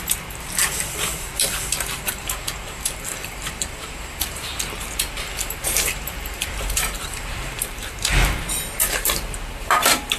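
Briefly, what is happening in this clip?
Hand-eating sounds: scattered small clicks and clinks as fingers and bangles knock against a steel bowl of watered rice (pakhala), with quiet chewing.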